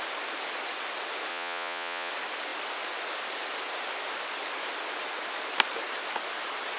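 Steady rush of a shallow creek running over stones, with one sharp click about five seconds in.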